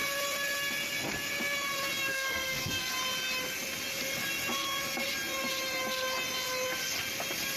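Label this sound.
machine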